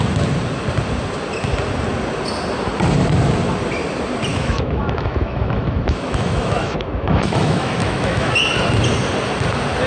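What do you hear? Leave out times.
Volleyballs being spiked and slapping onto the court during hitting practice.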